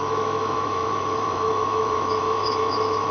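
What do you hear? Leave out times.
Chronos PP-U3 D-bit tool-and-cutter grinder running with a steady motor whine, its wheel grinding the point of a hardened steel tap.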